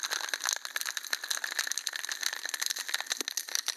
Bogart Hall, Ithaca, NY, USA - Icicle Drip (Omindirectional)
Dripping Icicles by Bogart Hall. Recorded with an Omnidirectional mic that was shielded from the water by cold hands.